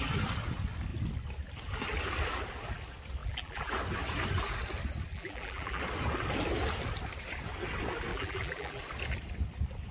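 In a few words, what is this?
wind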